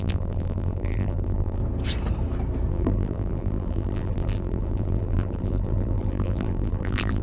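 Fishing boat's engine running with a steady low rumble, with scattered short clicks and knocks of gear and handling on the deck.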